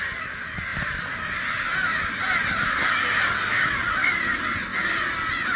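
A large flock of crows cawing at once, a dense, unbroken chorus of overlapping caws. The birds are agitated by a crow distress call played at full blast from a car stereo, which may be part of the mix.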